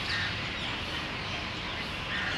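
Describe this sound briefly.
Outdoor ambience of many birds calling and chirping continuously, a steady busy chatter.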